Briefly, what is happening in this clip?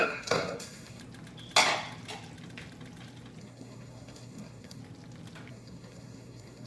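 Kitchen dishes, pans and utensils clinking and knocking.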